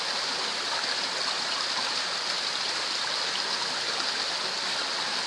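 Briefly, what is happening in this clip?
Mountain stream running over rocks, a steady rushing of water.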